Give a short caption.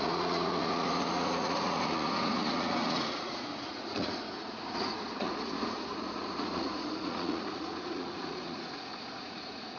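A heavy diesel truck towing a manufactured home section drives past.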